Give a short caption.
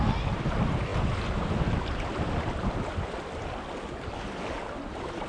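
Fast, choppy river water rushing and splashing around a kayak drifting through riffles, with wind buffeting the microphone.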